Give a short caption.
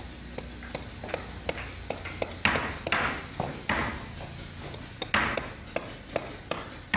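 Wooden mallet tapping a wood-carving chisel into a hardwood panel.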